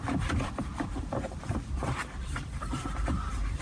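Microfiber towel rubbing and buffing the black plastic of a car's centre console around the cup holders: soft, irregular scuffs and a few small taps.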